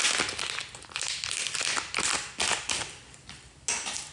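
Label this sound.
slime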